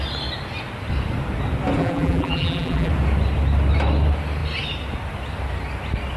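Noisy miners giving about six short, high chirps, spaced a second or two apart, over a steady low background rumble.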